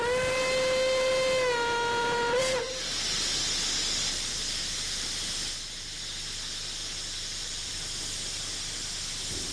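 Steam whistle of a narrow-gauge steam locomotive blowing one steady blast of nearly three seconds, its pitch dipping slightly just before it stops. It is followed by a loud, steady hiss of steam being vented from the engine.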